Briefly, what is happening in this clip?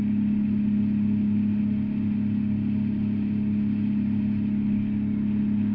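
Aluminum jet boat's engine running at a steady cruise, a constant drone over the rushing hiss of the hull moving through water.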